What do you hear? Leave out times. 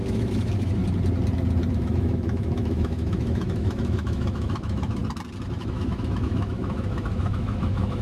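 Engines of a large pack of motorcycles running at low speed and idling in slow, bunched-up traffic: a loud, steady low drone.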